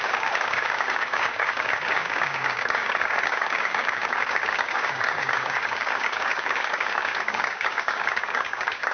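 Audience applauding, a dense, even clapping that begins to die away near the end.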